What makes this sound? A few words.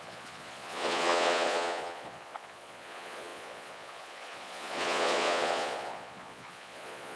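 sea waves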